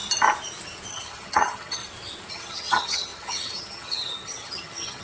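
Spatula knocking and scraping in a pan of fried potatoes with boiled spinach just added: about half a dozen separate knocks over a faint sizzle of oil.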